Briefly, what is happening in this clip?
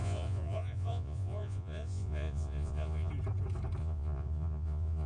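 BMW Z3's engine heard from inside the cabin, running at a steady pitch while cruising.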